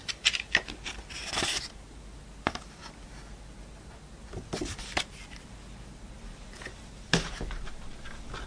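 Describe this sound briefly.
Handling of a CD's paper booklet and plastic jewel case: short paper rustles and sliding, with scattered sharp clicks of plastic.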